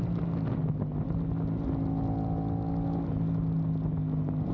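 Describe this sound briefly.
Aprilia RS660's parallel-twin engine through a Mivv Delta Race exhaust, ridden at highway speed: a steady engine note that eases off.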